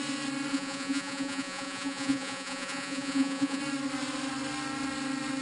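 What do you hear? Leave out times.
Multirotor drone's motors and propellers running in flight, heard close up from a camera on the frame: a loud, steady hum with higher tones above it that waver slightly in pitch.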